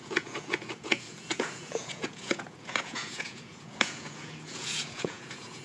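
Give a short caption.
Wax crayon scratching back and forth on a paper coloring page, in quick irregular strokes with small taps as the crayon hits the paper.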